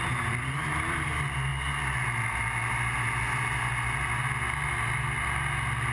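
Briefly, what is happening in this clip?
MikroKopter QuadroKopter XL's electric motors and propellers droning steadily, heard from the camera carried on the craft, over a fluttering low rumble.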